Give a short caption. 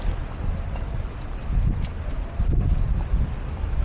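Footsteps on a stone-paved promenade with irregular knocks, under an uneven low rumble of wind on the microphone, with faint voices in the background.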